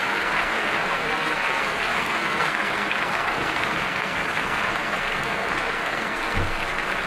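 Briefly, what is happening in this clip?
Theatre audience applauding at a curtain call: dense, even clapping at a steady level.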